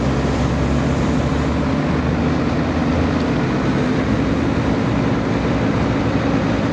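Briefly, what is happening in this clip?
Heavy diesel machinery running steadily: an asphalt paver laying asphalt while a tipper truck, bed raised, feeds it. A continuous loud engine hum.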